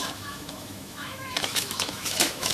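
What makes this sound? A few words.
paper receipt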